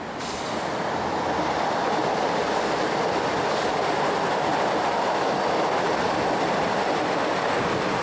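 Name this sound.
train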